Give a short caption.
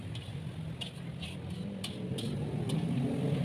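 Road traffic passing close by.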